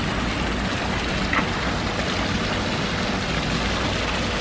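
Water from a tiered brick garden fountain spilling in sheets into its pond: a steady splashing rush that grows a little louder in the first second.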